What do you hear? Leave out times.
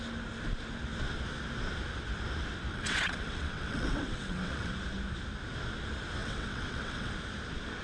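Yamaha VX 110 jet ski running at speed over open sea: its four-stroke engine and jet pump make a steady drone under rushing water and spray, with wind on the microphone.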